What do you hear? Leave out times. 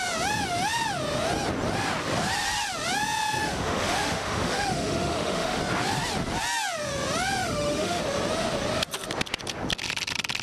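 FPV quadcopter's motors and propellers whining, the pitch swooping up and down as the throttle changes.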